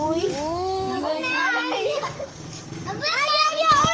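Children's voices talking and calling out, with drawn-out gliding calls, then a loud high-pitched call starting about three seconds in.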